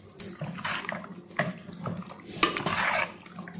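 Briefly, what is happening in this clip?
Steel spoon mixing raw fish pieces into a wet spiced marinade in a stainless steel bowl.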